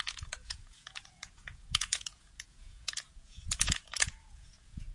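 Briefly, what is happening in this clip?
Thin plastic water bottle crinkling and crackling in repeated bursts as a macaque bites and squeezes it.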